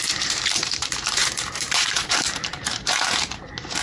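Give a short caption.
Foil wrapper of a Pokémon TCG Shining Fates booster pack being torn open and crinkled by hand.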